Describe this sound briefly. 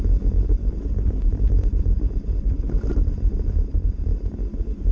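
Continuous low rumble of a fat bike's 4.8-inch Schwalbe Jumbo Jim tyres rolling fast over snow, mixed with wind buffeting the mounted camera's microphone, with frequent small knocks from bumps in the trail.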